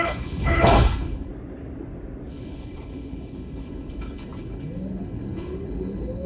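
Berlin U-Bahn HK-series train at departure. Its door-closing warning beeps end about half a second in, and the sliding doors then thud shut. A few seconds later the traction drive starts to whine, rising steadily in pitch as the train pulls away.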